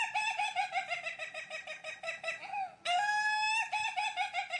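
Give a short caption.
Rooster crowing again and again.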